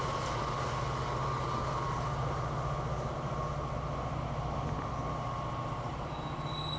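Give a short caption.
CSX diesel freight train passing.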